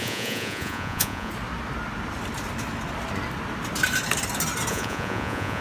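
BTS Skytrain ticket vending machine finishing a sale over steady station ambience: a sharp click about half a second in, then a cluster of clicks and clinks with a short beep about three and a half seconds in as the machine dispenses the ticket.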